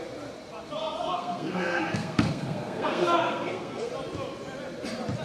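Live football-match sound from the pitch: voices of players and onlookers calling out, with a few sharp thuds of the ball being kicked, the loudest about two seconds in.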